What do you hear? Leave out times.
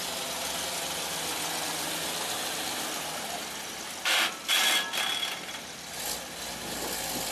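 1959 International R-185 truck's engine running as the truck pulls away and drives slowly off.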